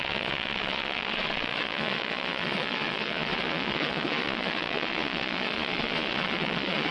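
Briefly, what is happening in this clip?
Helicopter in flight.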